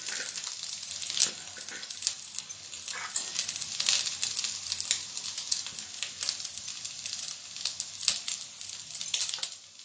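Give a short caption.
Boiled basmati rice sizzling in hot oil in a nonstick kadai, with scattered taps and scrapes against the pan.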